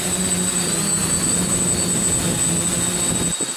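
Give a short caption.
DJI F450 quadcopter's motors and propellers whirring in flight, their pitch wavering up and down as it struggles to hold position in strong wind. Wind gusts buffet the microphone in long, loud stretches.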